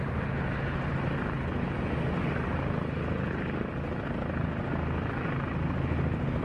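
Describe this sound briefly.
Airbus EC135 twin-turbine helicopter running at close range as it lands, with a steady low hum and heavy rushing from the main rotor and Fenestron tail rotor.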